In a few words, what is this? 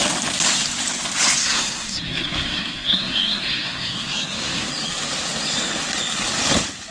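leaves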